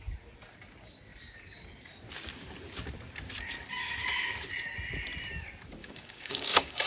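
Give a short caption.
Chickens clucking and a rooster crowing several times.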